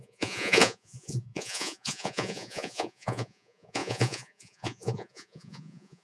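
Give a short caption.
Cardboard trading-card boxes and packs being handled, slid and moved about by hand: a quick run of short scrapes, rubs and rustles of card and packaging.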